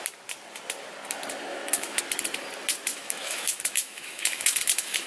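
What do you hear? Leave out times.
Small wood fire crackling.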